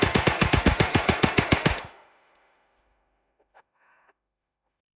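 An M3 "grease gun" .45-calibre submachine gun firing one full-auto burst: about twenty shots at a slow, even rate of roughly nine a second, lasting about two seconds. An echo trails off after the last shot.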